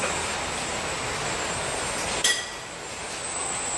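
Car assembly-line machinery running, a steady mechanical hum and hiss, with one sharp metallic clink about two and a half seconds in.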